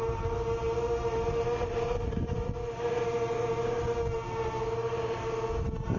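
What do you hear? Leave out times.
DJI Mavic Mini's propellers whining steadily in flight close by, the pitch shifting slightly now and then as the throttle changes.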